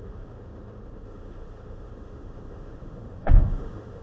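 A car door slammed shut near the end, a single thump heard from inside the car's cabin, over the low steady hum of the stationary car.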